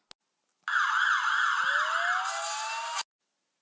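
Police sirens: a fast, repeating up-and-down wail with a second siren winding up in a steady rising tone partway through, both cut off suddenly about three seconds in. This is a dispatch of police units.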